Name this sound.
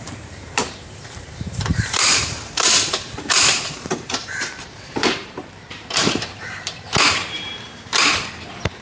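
scooter kick-start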